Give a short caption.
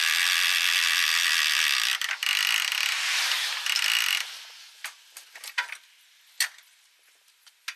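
A ratchet tie-down strap being worked.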